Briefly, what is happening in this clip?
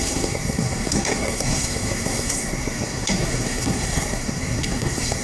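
Hot oil sizzling in a kadhai as fried grated potato is lifted out with a wire frying strainer.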